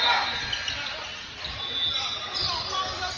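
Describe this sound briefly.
Basketball game on a hardwood gym floor: the ball dribbling with repeated thuds, sneakers squeaking on the court, and players and spectators calling out, all echoing in a large gym.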